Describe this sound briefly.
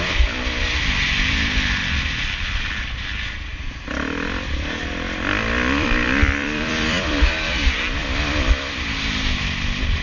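2017 KTM 350 SX-F's single-cylinder four-stroke engine revving hard up and down through the gears, its pitch rising and falling over and over, with a steady low wind rumble on the microphone.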